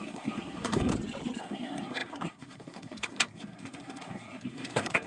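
Irregular knocks and clatter of things being moved around and set down in a garage, with a heavy thump about a second in and a sharp knock near the end.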